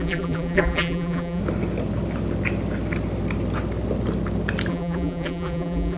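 A person chewing a mouthful of loaded taco fries: faint, scattered wet clicks and crunches, with two sharper clicks about half a second in.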